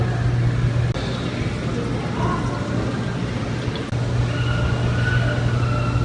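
Steady low hum over a wash of water noise from running aquarium pumps and filters. The hum weakens about half a second in and comes back about three and a half seconds in.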